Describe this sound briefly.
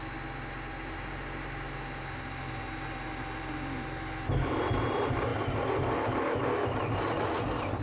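A cordless Ryobi drill fitted with a step bit drills through the sheet-steel side of an electrical panel, after a few light handling clicks.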